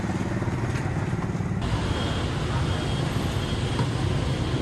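Motorbike engine running while riding, then, after an abrupt cut about two seconds in, the steady din of many idling motorbikes and cars in a crowded traffic queue, with faint short high tones here and there.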